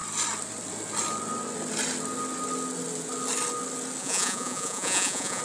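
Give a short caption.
Motor grader's diesel engine running steadily as the machine spreads hot asphalt with its blade.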